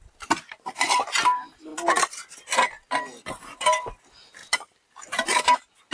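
Steel crowbars and hoes striking concrete and rock, an irregular run of about a dozen sharp metallic clanks that each ring briefly, as a concrete floor is broken up.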